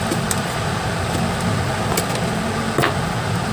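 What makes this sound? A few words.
traffic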